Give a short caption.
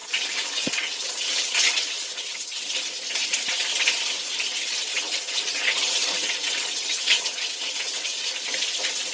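Handheld shower running, a steady spray of water hissing and splashing in a small tiled shower stall.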